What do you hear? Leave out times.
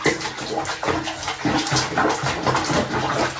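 Bathwater splashing and sloshing in a small basin around a bathing cat, a continuous patter of small splashes.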